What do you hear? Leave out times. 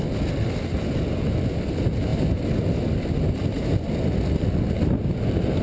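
Wind noise on a GoPro riding a sled down a groomed snow track, mixed with the sled gliding over the snow. It is a steady low rush that grows slightly louder as the sled speeds up.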